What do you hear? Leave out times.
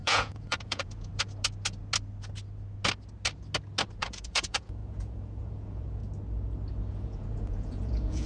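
Small steel parts of a disassembled air screwdriver clinking as they are set down one after another in a metal tray, a quick run of sharp clinks.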